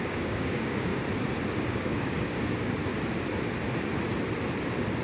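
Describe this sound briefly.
The Rhine Falls: a steady rush of white water pouring over the falls, with no change throughout.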